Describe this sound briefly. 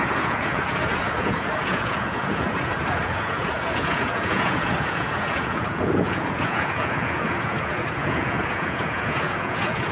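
Steady road and engine noise from inside a moving bus as it drives through a road tunnel.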